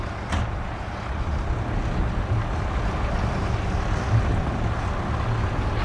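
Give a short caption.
Fendt 724 tractor engine running steadily under load while pulling a six-furrow reversible plough.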